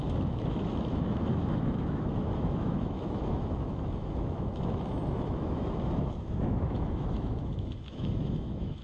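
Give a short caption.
Wind buffeting the microphone of a bicycle-mounted action camera, together with the tyre and road noise of the bike rolling along, swelling and easing as the ride goes on.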